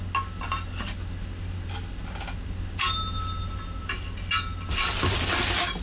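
Vacuum cleaner extension tubes being handled: scattered knocks and a sharp clink about three seconds in that rings briefly. About five seconds in comes a second or so of rustling, all over a low steady hum.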